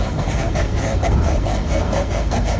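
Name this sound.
pencil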